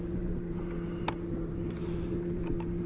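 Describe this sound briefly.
A boat motor running with a steady, even hum, with a few faint ticks over it.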